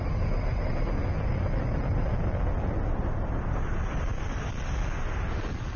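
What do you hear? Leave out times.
Jet aircraft in flight.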